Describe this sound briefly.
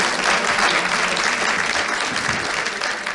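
Audience applauding.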